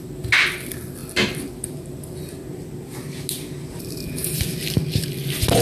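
Coconut husk being torn away in strips: a few short ripping sounds, the loudest near the end, with a small click in between.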